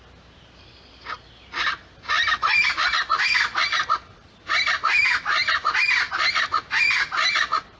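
A pair of scaled chachalacas calling in a loud, harsh, rapidly repeated chorus. A faint note comes first, then two bouts of calls, about two and three seconds long, with a short break between.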